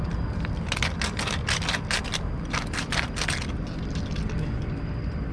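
Pepper being dispensed onto chicken-cartilage skewers over a charcoal grill: a run of about a dozen quick, sharp strokes, some four to five a second, for about three seconds from half a second in, over a steady low background noise.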